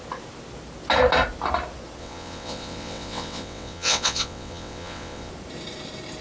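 Kitchen utensils clinking: two sharp knocks about a second in, then a quick run of metal-and-wood utensils rattling against a glass utensil jar at about four seconds as one is drawn out.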